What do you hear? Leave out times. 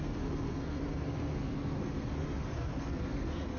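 Truck engine running with road noise while driving, heard from inside the cab.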